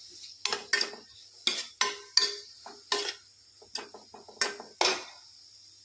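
A spatula scraping and knocking against a stainless steel pan as grated carrots are stirred in ghee, about a dozen irregular strokes with a slight metallic ring, over a faint sizzle.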